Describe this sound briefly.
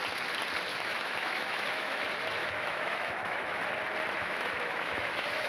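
A large opera-house audience applauding steadily throughout a curtain call.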